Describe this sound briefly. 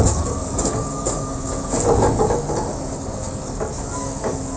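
Side-loader garbage truck's automated arm lifting a wheelie bin, tipping it into the hopper and lowering it again.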